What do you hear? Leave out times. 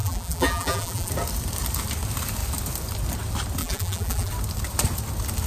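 Prime ribeye steak sizzling on a grill over oak embers, a steady hiss with small crackles and pops.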